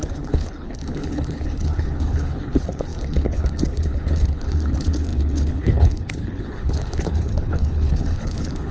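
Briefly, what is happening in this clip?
Fixed-gear bicycle riding over wet cobblestones: tyre noise with a steady low rumble and frequent small rattles and knocks from the bumpy surface.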